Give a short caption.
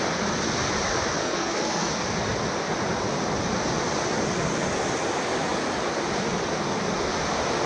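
Whitewater rapids rushing and churning around a river raft, a dense steady roar of water with wind buffeting the camera microphone.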